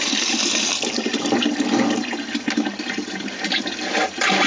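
Water pouring and splashing from a filter bucket's outlet fitting onto wet ground. About two and a half seconds in there is one sharp click as a PVC drive pipe is pushed onto the outlet.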